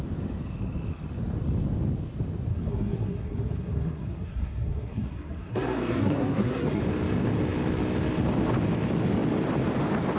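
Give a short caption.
Gusty wind buffeting the camcorder microphone.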